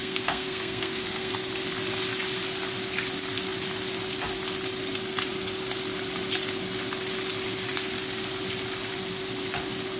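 Diced salami and eggs frying in a little oil in a nonstick skillet, a steady sizzle, with a few faint clicks and a low steady hum underneath.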